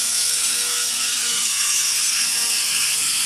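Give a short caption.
Steady mechanical ratcheting and clicking of metal parts while a roller heat press transfer machine is being assembled, with a few sharp knocks.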